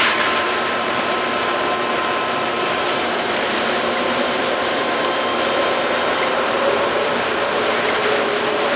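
Summit 36DC heavy-duty engine lathe running: a steady mechanical hum with faint whining tones.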